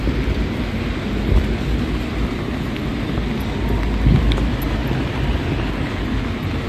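Steady hiss of rain and wet-street ambience, with a low rumble underneath and a couple of soft bumps.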